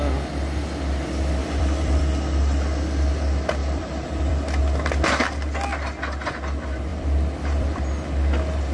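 Hydraulic excavators running under load with a steady low rumble as a bogged Sany SY135F is dragged out of deep mud, with sharp cracks and splintering about three and a half seconds in and again around five seconds in.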